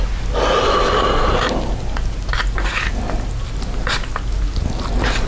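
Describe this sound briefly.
Fork stirring and scraping noodles in an instant noodle cup, heard close up, with scattered clicks and rustles as the cup is handled.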